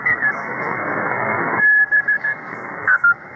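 Morse code keyed as short on-off beeps, heard through a shortwave receiver in upper sideband over a hiss of band noise. The beep pitch steps down twice as the receiver is retuned, and the hiss falls away sharply about halfway through. It is believed to be W1AW's daily Morse code practice transmission.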